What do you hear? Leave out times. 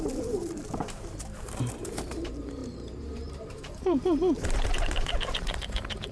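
Domestic pigeons cooing, with low wavering coos repeating throughout.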